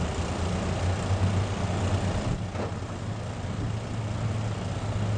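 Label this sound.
engine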